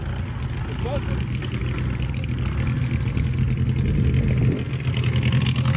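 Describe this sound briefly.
A modified garden tractor's small engine runs steadily under load as it is driven.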